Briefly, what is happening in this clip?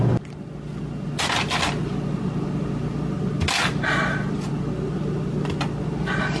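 A Cuisinart air fryer toaster oven being handled.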